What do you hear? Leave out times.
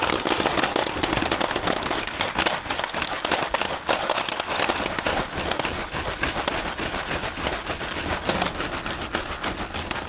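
Jiffy Pop popcorn popping inside its puffed-up foil pan, a dense, rapid crackle of kernels bursting, as the pan is shaken by its handle on a camp stove grate.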